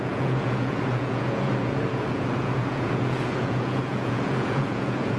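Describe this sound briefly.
New York City Subway 2 train of R142 cars in a subway station: a steady low hum and rumble of the train throughout.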